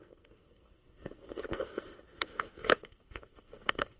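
Handling noise from a small action camera being turned on its mount: rustling with a quick run of sharp clicks and knocks, starting about a second in and sharpest near the end.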